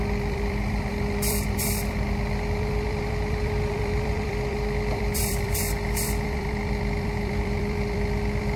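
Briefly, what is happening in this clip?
Heavy diesel earthmoving machinery running steadily, with a constant low hum.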